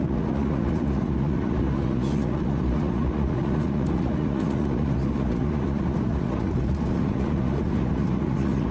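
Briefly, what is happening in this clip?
Steady cabin noise inside a Boeing 737-800 taxiing, its CFM56 engines running at taxi power. The result is an even, low rumble with a steady hum.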